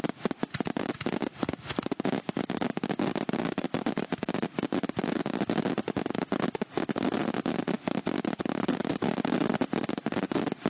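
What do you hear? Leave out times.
Daytime aerial fireworks bursting overhead.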